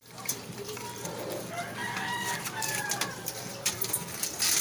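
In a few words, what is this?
rooster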